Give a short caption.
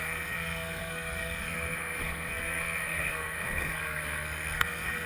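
A-Stock hydroplane's racing outboard engine running flat out, heard from on board with a steady high tone.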